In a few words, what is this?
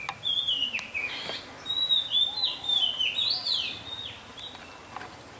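bird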